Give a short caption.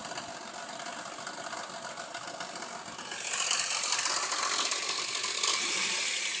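1999 Montana minivan's 3.4-litre V6 running steadily, up and running again after a new fuel pump cured its no-start, with good fuel pressure.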